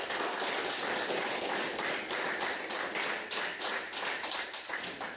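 A small group applauding, many hands clapping at once; the clapping starts suddenly and dies away near the end.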